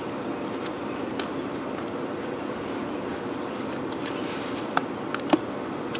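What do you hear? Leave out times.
Steady background hum.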